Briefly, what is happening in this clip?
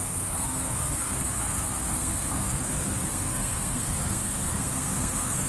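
Steady, high-pitched drone of an insect chorus, with a low, even rumble underneath.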